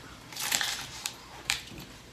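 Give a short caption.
Hard taco shell crunching as it is bitten and chewed.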